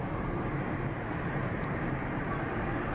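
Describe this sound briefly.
Steady road and traffic noise from a moving car.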